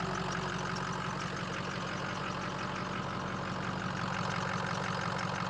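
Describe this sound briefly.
Ford Super Duty pickup's turbo-diesel engine idling steadily under an open hood, heard close up in the engine bay.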